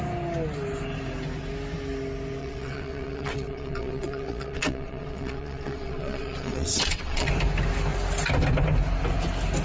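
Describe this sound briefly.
Heavy vehicle engine running steadily.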